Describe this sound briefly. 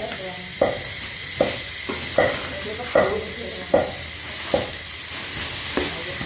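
Soft cooked corn being scooped from an aluminium pot into a metal bowl.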